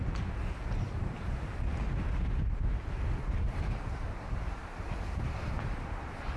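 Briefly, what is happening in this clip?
Wind buffeting the camera-mounted Audio-Technica AT9946CM microphone in gusts, a loud low rumble that comes and goes.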